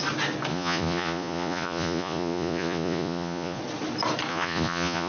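Pembroke Welsh Corgi play-fighting with a cat: bursts of scuffling from paws and bodies, mixed with the dog's breathing and small vocal sounds. A low held note comes about two seconds in.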